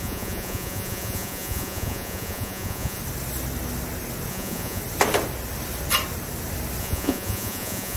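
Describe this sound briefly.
Steady low hum of shop ventilation.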